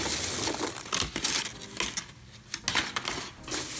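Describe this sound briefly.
Packing peanuts rustling and squeaking in a cardboard box as hands dig through them, with many small clicks and knocks.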